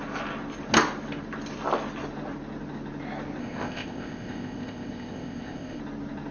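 A few sharp metallic clicks and knocks of tools and fittings from angle valve replacement work about a second and one and a half seconds in, followed by a steady low hum.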